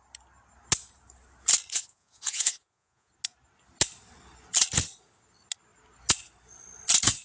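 Glock-pattern pistol with a PSA Dagger slide being dry-fired and its slide cycled to reset the trigger: a series of sharp metallic clicks, some in quick pairs, roughly one a second.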